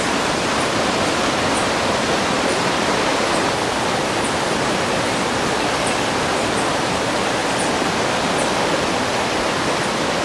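Steady rush of water in a fast mountain stream, an even unbroken roar with no changes.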